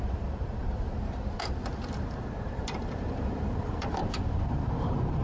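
A few sharp clicks from small hand tools and wire handling during a wiring repair: one about one and a half seconds in, one near the middle, and a quick run of three a little later. They sit over a steady low outdoor rumble.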